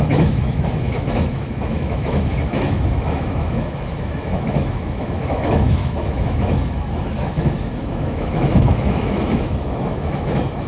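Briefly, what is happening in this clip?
Cabin running noise of a JR Kyushu 817 series electric train underway: a steady low rumble from the wheels and running gear with a faint hum. Occasional clacks come through as the wheels cross rail joints.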